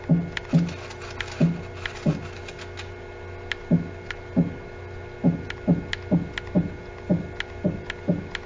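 A CNC milling machine's X axis being jogged in one-thou steps, about two short moves a second, each a brief low thunk with a click, as the end mill is brought up to the workpiece edge with a shim between them. Under them runs a steady hum from the mill's spindle, set turning slowly.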